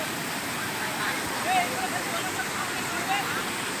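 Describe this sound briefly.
Floodwater rushing steadily through the arches of a broken bridge, a loud, even roar of water.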